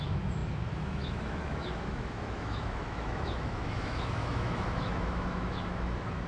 Berlin: Vermessungspunkt Friedelstraße / Maybachufer - Klangvermessung Kreuzkölln ::: 28.04.2011 ::: 09:32